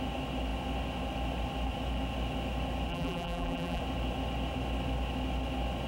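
Steady low background hum with a light hiss and a few faint constant tones; nothing starts or stops.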